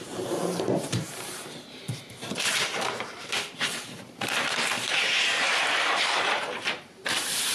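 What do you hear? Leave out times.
Kraft paper being handled by hand, folded and smoothed flat: irregular rustling and crackling, broken by sharp taps and clicks.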